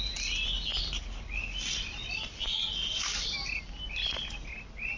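Birds chirping: many short, high calls with quick upward and downward flicks, repeated throughout, with a few faint clicks among them.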